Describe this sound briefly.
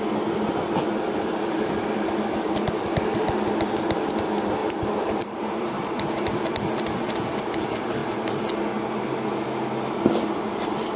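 Small metal palette knife scraping and spreading oil paint across a canvas.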